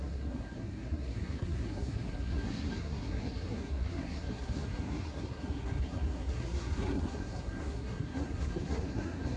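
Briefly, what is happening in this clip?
Freight cars of a CN freight train rolling past close by.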